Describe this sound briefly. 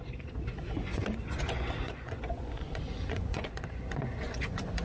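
Paper fast-food bags and wrappers rustling and crinkling in short bursts as food is handled, along with eating noises.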